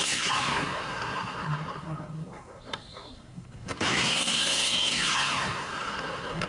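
Electric miter saw run twice, about four and a half seconds apart. Each time the motor whines up to speed as the blade chops through a small wooden block, then winds down with a falling whine once the trigger is released. Between the two runs there are light clicks as the block is handled.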